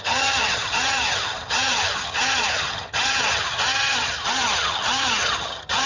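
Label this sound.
cordless drill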